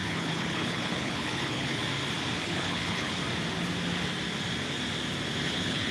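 Steady background rumble and hiss, like distant traffic, with no distinct yelps or barks standing out.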